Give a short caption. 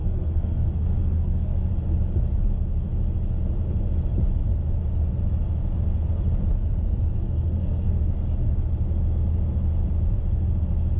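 Truck engine running steadily at cruising speed, heard from inside the cab, with tyre and road noise on a wet road: a constant deep drone that does not change.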